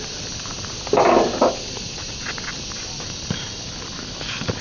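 Steady, high-pitched insect chirring in the background, with a brief rustle about a second in and a few light clicks near the end.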